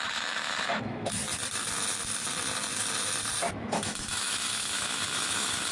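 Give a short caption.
Electric welding arc crackling in a series of short runs, about six of them, each stopping and restarting after a brief pause, as washers are welded around the dipper arm's pivot bore.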